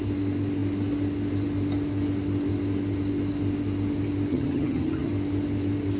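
A steady mechanical hum over the even hiss of binangkal (sesame dough balls) deep-frying in hot oil, with faint regular high ticks about three times a second.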